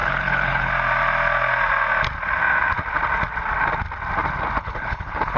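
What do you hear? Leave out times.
Onboard sound of a radio-controlled T-28 Trojan model airplane.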